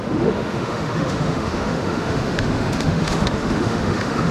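Shallow mountain stream running over rocks: a steady rush of water, with a few faint ticks scattered through it.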